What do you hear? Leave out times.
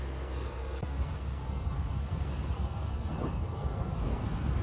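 Outboard motor running under way on a small boat crossing rough chop, with water splashing against the hull and wind buffeting the microphone.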